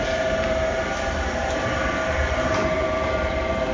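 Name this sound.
electric motor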